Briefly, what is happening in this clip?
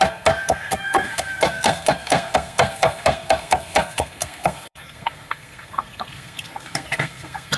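Cleaver mincing garlic on a thick wooden chopping board.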